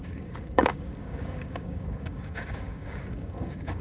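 Hands crumbling dry sand-cement lumps over a basin of water: one sharp crunch about a second in, then faint crackles as grit and powder fall into the water, and another small crunch near the end.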